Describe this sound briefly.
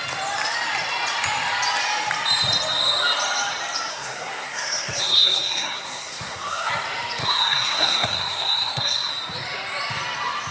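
Indistinct chatter and calls of players and spectators echoing in a large gymnasium, with volleyballs bouncing on the court floor.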